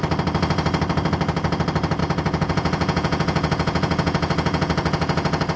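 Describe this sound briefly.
Excavator-mounted hydraulic rock breaker hammering its chisel into rock: a loud, rapid, even rattle of blows.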